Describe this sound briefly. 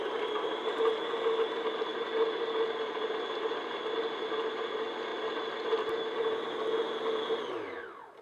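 Electric stand mixer beating room-temperature butter with its flat beater in a stainless steel bowl.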